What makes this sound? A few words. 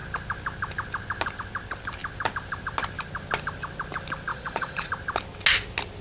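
animal chirping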